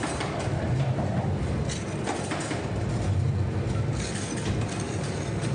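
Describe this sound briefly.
Metal spatula scraping frozen ice cream into rolls across a chilled steel plate, in repeated short scratchy strokes over a steady low rumble.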